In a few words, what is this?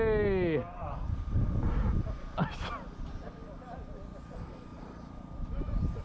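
RC car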